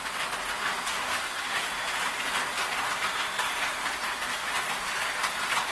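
HO-scale model train running along the track: a faint steady running noise with light ticking from the wheels.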